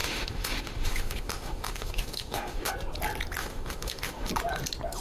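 Close-miked chewing with the mouth closed: a dense run of small, sharp crunches and wet clicks.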